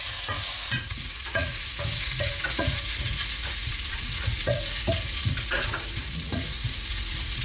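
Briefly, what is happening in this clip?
Pork belly chunks sizzling as they sear in a cast-iron pot, with metal tongs clicking against the pot as the pieces are turned.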